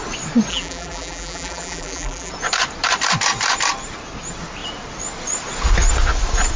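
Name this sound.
camera shutter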